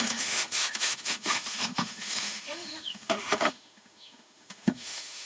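Aluminium pizza peel scraping across the baking stone of an Ooni Fyra 12 pizza oven as it is pushed under a cooked pizza and drawn back out, a rough rasping slide of about three and a half seconds. A single sharp knock follows near the end.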